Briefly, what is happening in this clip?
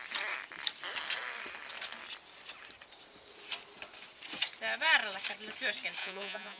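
A curved hand blade scraping bark off a wooden pole in repeated short strokes, with sharp clicks and scrapes all through.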